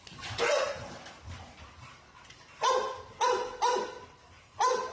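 American bulldog puppy play-barking: one drawn-out bark about half a second in, then five short, sharp, high-pitched barks in quick succession from about two and a half seconds in.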